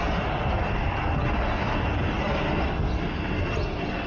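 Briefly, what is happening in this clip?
Steady low rumble and hiss of a station's machinery.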